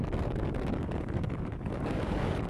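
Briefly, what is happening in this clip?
Loud, steady wind rushing over the microphone of a moving motorcycle, with the bike's running and road noise underneath.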